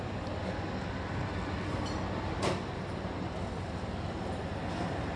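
Steady background din of a large shopping-mall atrium: a low hum under an even wash of noise. A single sharp clink stands out about two seconds in.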